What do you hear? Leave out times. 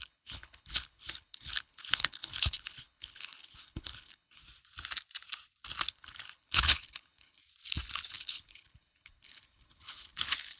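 Red squirrel gnawing and chewing a mushroom: quick, irregular runs of crunchy, tearing bites.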